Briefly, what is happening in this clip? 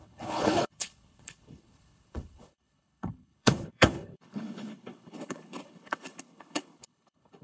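Hands working leather with a ruler on a glass plate.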